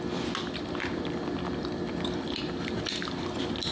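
Light scattered clicks and crackles of food being handled close to the microphone on a foil-lined tray, as green onions are scattered onto a sauce-covered burrito, over a faint steady hum.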